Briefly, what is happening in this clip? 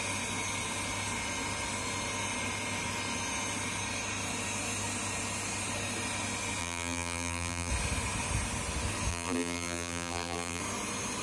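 Steady hum of an electric motor, like a blower or fan, running unchanged throughout.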